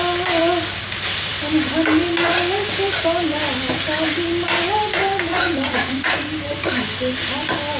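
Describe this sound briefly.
Gundruk curry frying in an aluminium kadai, stirred with a steel ladle: a steady sizzle with the ladle scraping and clinking against the pan again and again.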